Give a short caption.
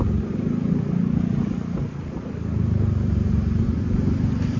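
Motor scooter engine running under way, heard from the rider's seat, with road and wind noise.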